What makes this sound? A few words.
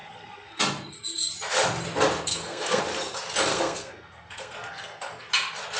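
power drill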